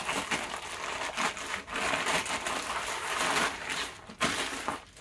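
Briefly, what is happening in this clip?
Thin plastic packaging crinkling and rustling with many sharp crackles as an item is pulled out of a shipping bag and handled.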